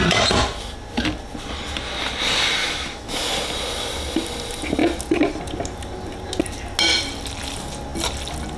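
Kitchen handling sounds of pasta being mixed with basil pesto. A short loud rush at the start as pasta is tipped from a steel pot into a plastic bowl, then a spatula scraping pesto out of a plastic food-processor bowl. Scattered clicks and scrapes follow as a utensil stirs the pasta.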